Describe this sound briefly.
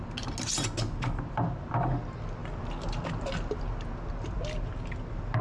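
Metal lids and screw bands clinking and scraping on glass mason jars as they are closed, with irregular knocks of the jars being picked up and set down; a couple of the strokes ring briefly.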